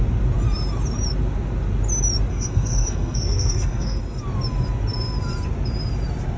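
Dogs whining in short, high squeaks over and over, with one longer whine about halfway through, inside a moving car over the steady rumble of road and engine noise in the cabin.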